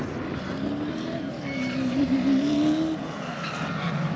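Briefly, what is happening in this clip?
Engines of several Sports Sedan race cars passing one after another. Their pitch rises and falls repeatedly as they accelerate and back off through the corners.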